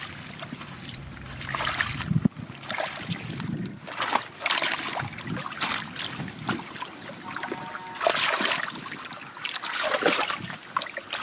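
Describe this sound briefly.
Bare hands digging and scooping through wet mud and shallow water, making irregular squelches and splashes.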